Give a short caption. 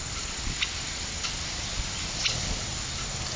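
Small bird bathing in a birdbath.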